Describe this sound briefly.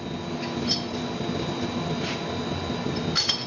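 Irregular sharp metallic clinks and knocks, often in quick pairs or clusters, from a steel wrench working the clamps on a large lathe faceplate as a flange is clamped and trued.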